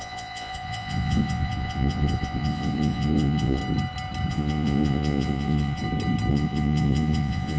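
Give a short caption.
Two mechanical warning bells of a Dutch automatic half-barrier level crossing ringing in rapid, steady strokes, signalling an approaching train.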